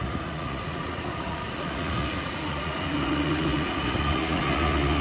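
Hyundai Rotem D set electric double-deck train approaching along the track, its running noise slowly growing louder as it nears. A low steady hum joins about three seconds in.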